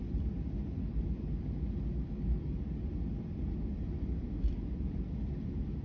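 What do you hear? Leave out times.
Steady low rumble in the cabin of a Boeing 737-800 while it taxis, its CFM56-7B engines at idle, with a faint steady hum over it.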